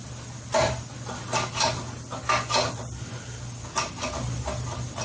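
Light scattered clicks and knocks of hands handling parts on a lawn mower's small engine. The loudest click comes about half a second in, with a faint steady low hum underneath.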